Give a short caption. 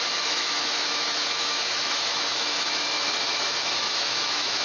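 Weeke BP 155 CNC machining center running: a loud, steady whir with several steady whining tones.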